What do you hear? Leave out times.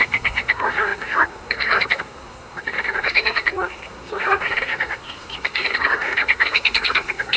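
A chorus of frogs calling.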